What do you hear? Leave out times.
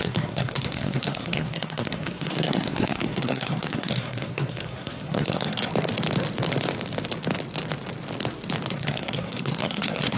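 Wood bonfire crackling and popping, a dense irregular run of sharp snaps over a low steady undertone.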